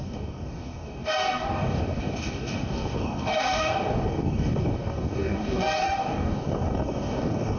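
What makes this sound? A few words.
vehicle horn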